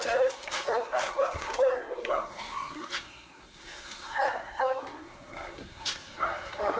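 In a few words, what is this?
dog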